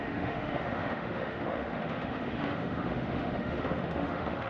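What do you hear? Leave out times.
Mil Mi-14PŁ naval helicopter hovering low over water: steady rotor and twin turboshaft engine noise, with a thin high turbine whine that comes and goes.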